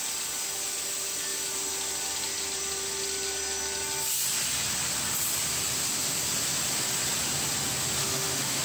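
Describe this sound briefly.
Automatic tunnel car wash running: spinning brushes scrubbing a pickup truck, with water spraying and a steady machinery hum.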